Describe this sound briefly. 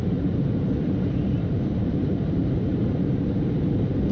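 Steady low rumble inside the cabin of an Embraer 175 jetliner in the climb after takeoff: its General Electric CF34-8E turbofan engines and the rush of air over the fuselage, heard from a window seat over the wing.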